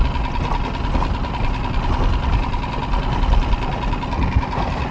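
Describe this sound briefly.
Boat motor running steadily as a low rumble, with a thin steady whine above it.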